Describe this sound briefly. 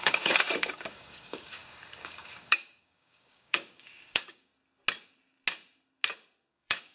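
Hammer-on-hammer strikes.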